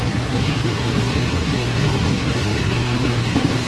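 Steady low background hum of room noise with no distinct events, apart from a faint tick near the end.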